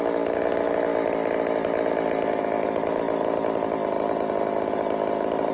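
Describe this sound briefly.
McCulloch 797 chainsaw's big two-stroke engine running at a steady idle shortly after starting, its note shifting a couple of times.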